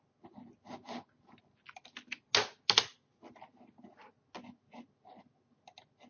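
Computer keyboard keystrokes: an irregular run of short clicks, with two louder strikes about two and a half seconds in.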